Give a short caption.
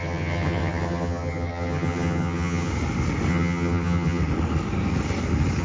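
A gas blowtorch burning with a steady rushing roar as it singes the hair off a bull's leg for khash.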